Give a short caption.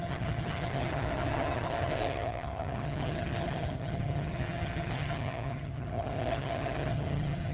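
Wind rushing over the microphone of a camera sliding downhill on a ski slope, a low buffeting rumble under the hiss of snow passing beneath, swelling and easing as speed and turns change. A steady mid-pitched hum runs underneath.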